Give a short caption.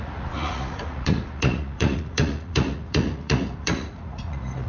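Hammer blows.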